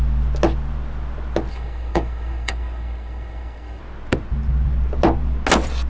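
A series of about seven sharp, irregularly spaced clicks, the loudest near the end, over a steady low hum.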